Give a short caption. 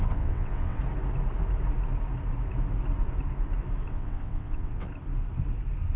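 A car driving: steady road and engine rumble.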